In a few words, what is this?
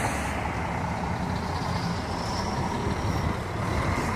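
bus engine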